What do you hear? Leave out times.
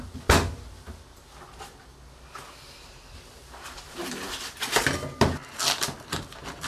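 Kitchen clatter: a ceramic bowl, a spoon and plastic food tubs being handled, with a clear plastic lid pulled off and repeated knocks and clinks on the tabletop.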